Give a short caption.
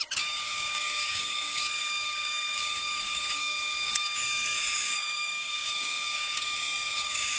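Drill press running with a steady high-pitched whine while a Forstner bit bores overlapping holes to clear out a mortise in a wooden workbench leg.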